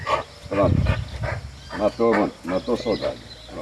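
German Shepherd–wolf cross whining and whimpering faintly in short bouts while jumping up on a man in excited greeting.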